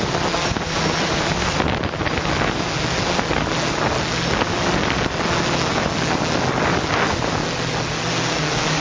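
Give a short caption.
Hexacopter's six SunnySky X2212 980KV brushless motors spinning Gemfan 10×4.5 propellers, a steady loud buzz whose pitch steps up and down as the flight controller changes throttle. Wind rushes over the microphone of the GoPro on the craft.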